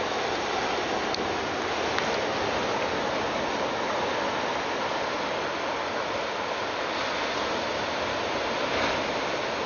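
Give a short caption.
Ocean surf breaking on a sandy beach: a steady wash of noise that swells a little now and then.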